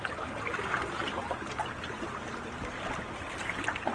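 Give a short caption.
Steady trickling, splashing water sound from the race course, with many small splashes and a few sharper ones.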